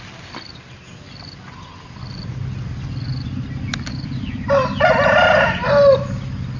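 A rooster crowing once, about four and a half seconds in: a single crow of about a second and a half that drops in pitch at the end.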